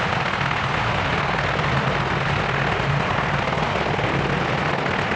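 AH-64 Apache attack helicopter hovering close by: a steady chop from its four-blade main rotor over the rush of its twin turboshaft engines.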